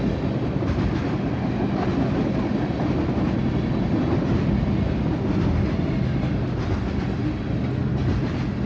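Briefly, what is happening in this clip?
Freight cars of a manifest train rolling steadily past a grade crossing: a continuous rumble with the wheels clacking over the rail joints.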